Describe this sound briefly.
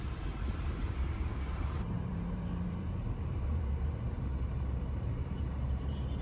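Taxi on the move, heard from inside the cabin: a steady low engine hum over road and tyre noise, the engine note stepping up and down a few times as the car changes speed.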